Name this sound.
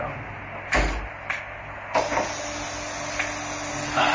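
electric motor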